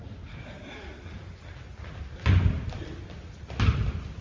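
Basketball bouncing on a hardwood gym floor: two heavy thuds a little over a second apart, past the middle.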